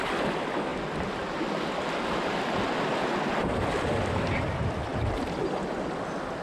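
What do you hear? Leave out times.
River water rushing and splashing through a shallow riffle, heard close to the water from a canoe running through it, with wind buffeting the microphone in gusts.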